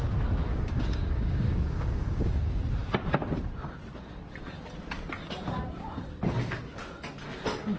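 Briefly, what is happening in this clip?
Wind buffeting the microphone of a rider moving fast on a bicycle.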